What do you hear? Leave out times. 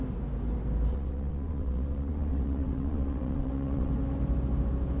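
Volvo B7TL double-decker bus with a D7C diesel engine under way: a low engine rumble with a steady whine over it, the 'hoover' sound.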